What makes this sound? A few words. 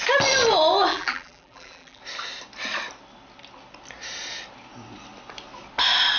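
voice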